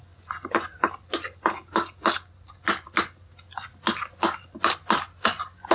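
A metal spoon beating a thick crispy-fry flour batter in a bowl, clicking against the bowl's side in a steady rhythm of about three strokes a second, to mix the flour evenly.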